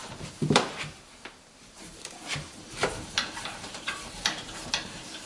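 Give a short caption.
Scattered metal clinks and clatter of a 1/2-inch hollow mortising chisel and bit being handled and fitted up into a drill press chuck, a few of the clinks ringing briefly.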